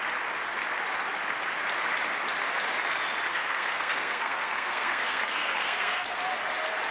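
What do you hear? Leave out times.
Audience applauding steadily: dense, even clapping throughout.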